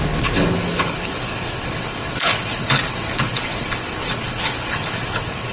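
Small clicks of a RAM module being handled and pressed into its memory slot, with one sharp, much louder click a little under two and a half seconds in as the slot's retaining clips snap into place, then a few lighter ticks.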